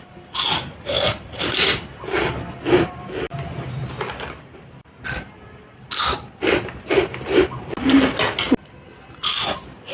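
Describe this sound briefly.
Close-miked crunching and chewing of crispy pasta-shaped chilli tomato namkeen.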